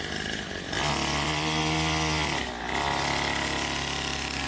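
49cc two-stroke pocket dirt bike engine running under throttle. It gets louder about a second in, eases off briefly near the middle, then picks up again and holds steady.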